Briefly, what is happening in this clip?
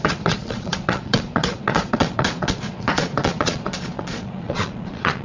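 Kitchen knife chopping green onion on a bamboo cutting board.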